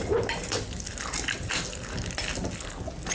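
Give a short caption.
Slurping and chewing mouthfuls of noodles taken up with chopsticks: wet sucking and smacking sounds with many irregular sharp clicks.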